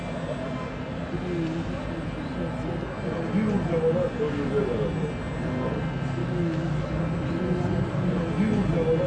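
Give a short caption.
A fire engine's engine running with a steady low rumble and hum, with indistinct voices of onlookers talking in the background.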